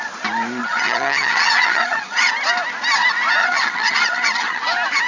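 A large flock of snow geese calling overhead: a dense, continuous chorus of many overlapping high-pitched honks, with two deeper calls about half a second in.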